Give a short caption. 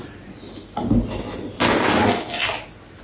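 Cardboard shipping box handled and opened.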